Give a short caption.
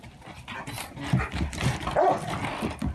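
Dogs at play barking a few times.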